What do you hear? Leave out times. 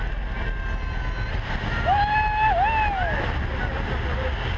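Light aircraft's engine and slipstream wind in the cabin of a jump plane with the door open: a steady, loud drone.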